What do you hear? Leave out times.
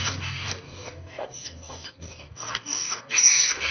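Metal scraping, squeaks and sharp clicks as a screwdriver works inside a starter motor's carbon-brush holder during assembly.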